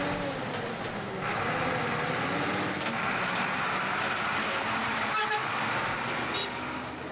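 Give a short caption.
Old bus driving on a gravel dirt road: engine and road noise running steadily.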